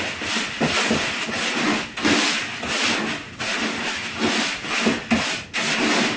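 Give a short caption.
Hands mixing flavoring-soaked trout chow pellets in a plastic bucket. The pellets make a continuous gritty rustle and scrape against each other and the bucket walls, in uneven pushing and pulling strokes.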